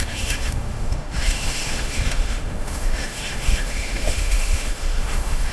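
Wind rumbling on the microphone while a spinning reel is cranked to bring in a hooked fish.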